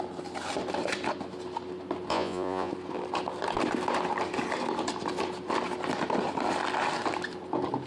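Hands tearing open and handling a small cardboard blind box, with scraping, tearing and crinkling of cardboard and packaging: scattered small crackles at first, growing busier and louder about halfway through.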